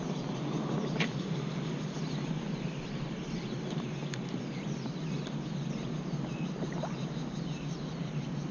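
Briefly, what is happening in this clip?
Steady outdoor background noise by a pond.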